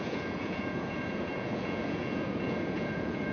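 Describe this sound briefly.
Freight cars of a manifest train rolling past: a steady rumble and clickety-clack of steel wheels on rail.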